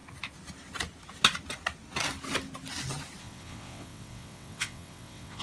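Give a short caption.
A cardboard cat-toy box being folded and assembled by hand: irregular crisp creases, scrapes and taps of card against card as flaps are bent and tabs pushed into place.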